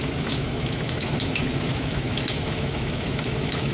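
Breaded oysters frying in hot oil in a skillet: a faint, steady sizzle with scattered small crackles and pops.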